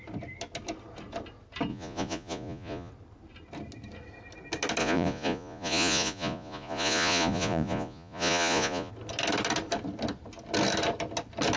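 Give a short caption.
Socket ratchet wrench clicking as the chassis mounting bolts are worked loose. Scattered small clicks come first.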